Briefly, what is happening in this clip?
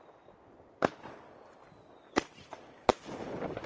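Fireworks going off: scattered sharp bangs of firecrackers and rocket bursts, some faint and distant.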